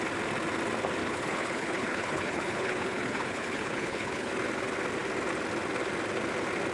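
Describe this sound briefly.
Heavy tow truck's diesel engine running steadily close by during a recovery pull.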